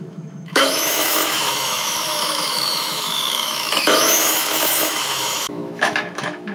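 Miter saw motor running, then its blade cutting through a turned wooden spindle for about five seconds, the whine dropping in pitch under the cut. After the cut the motor runs on with a series of sharp knocks.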